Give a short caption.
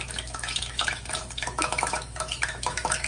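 Donut dough frying in hot oil in a stainless-steel pot: the oil crackles and sizzles densely.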